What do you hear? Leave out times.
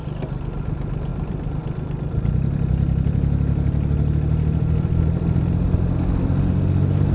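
Diesel motorcycle engine running under way, heard from on board.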